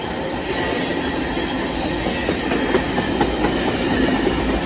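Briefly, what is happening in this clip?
A freight train of tank cars rolling steadily past, steel wheels clattering over the rail joints.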